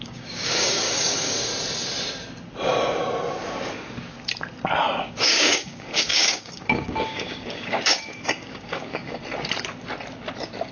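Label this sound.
eating noodles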